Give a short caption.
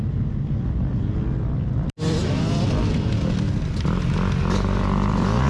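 Dirt bike engines revving up and down hard as enduro riders pass on a woods trail, the pitch climbing and falling with each throttle change.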